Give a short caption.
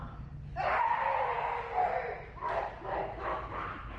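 A young woman imitating a dog with her voice.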